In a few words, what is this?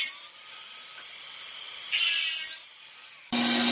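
hammer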